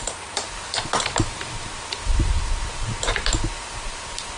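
Scattered clicks of a computer mouse and keyboard in a few short clusters, with a low dull thud a little after two seconds in.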